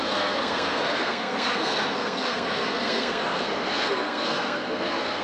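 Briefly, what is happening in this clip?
An Airbus A400M Atlas flying past, its four turboprop engines and eight-bladed propellers running loud and steady.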